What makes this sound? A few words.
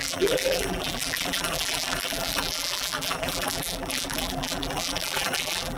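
card pack wrapper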